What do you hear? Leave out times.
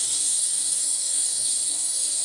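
Drill press with a water-fed core bit grinding into a jasper pebble: a steady, high-pitched grinding hiss over a low motor hum.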